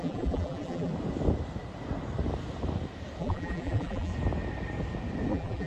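Boeing 737-400's CFM56 jet engines whining steadily as the airliner taxis and turns, a high whine over a low rumble. The whine drops slightly in pitch about two-thirds of the way through.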